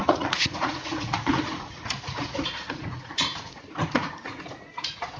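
Goats moving and feeding in a crowded pen: scattered knocks and clatter of hooves on a wooden slatted floor and against plastic feed crates.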